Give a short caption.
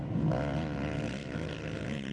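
Several racing quad (ATV) engines running together, revving up and down as they climb and race. Their pitch keeps rising and falling and the sound never lets up.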